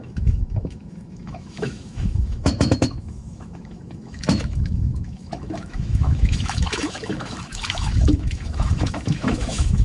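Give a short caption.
Water sloshing and trickling against a small boat's hull, over an uneven low rumble.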